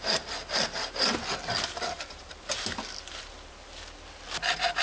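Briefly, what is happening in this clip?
Wooden-framed bow saw cutting through dead tree branches with fast, even push-pull strokes. There are two long bouts of steady sawing, with a quieter, broken-up stretch of lighter cutting between them.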